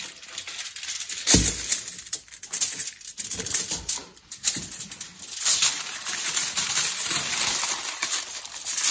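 Aluminium foil crinkling and rustling as hands fold it around a whole fish, with a single thump about one and a half seconds in.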